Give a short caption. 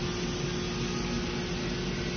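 B&C industrial 300 lb-load washer-extractor in its high-speed final spin: the belt-driven drum, pulley and motor run with a steady, loud whir and rush.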